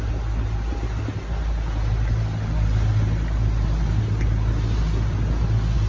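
Small boat's motor running steadily.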